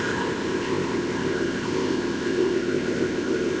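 Gemmy airblown praying mantis inflatable's built-in blower fan running steadily, a constant whir with a faint steady hum, keeping the figure fully inflated.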